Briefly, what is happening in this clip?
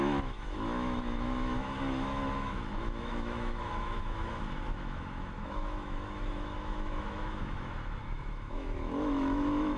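Dirt bike engine running, its pitch rising and falling again and again as the throttle is opened and closed, with several sharp revs.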